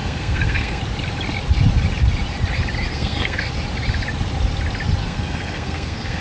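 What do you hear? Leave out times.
Birds chirping: a steady run of short, quick calls, busier and higher-pitched in two stretches. Several bursts of low rumble are the loudest sounds.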